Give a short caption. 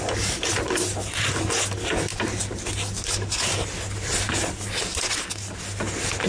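Ratchet wrench with a 12 mm socket clicking and rubbing as it is worked back and forth to loosen a bolt in a car's engine bay.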